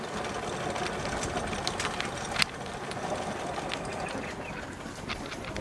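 Sailboat's engine running steadily while motoring under way, with a few light clicks.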